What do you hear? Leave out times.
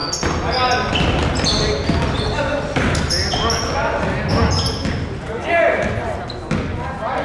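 Basketball game in a school gym: a ball bouncing on the hardwood floor and sneakers squeaking, under players and people on the benches calling out.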